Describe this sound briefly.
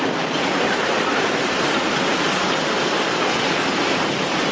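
A freight train of bogie tank wagons rolling past at close range, wheels rumbling on the rails.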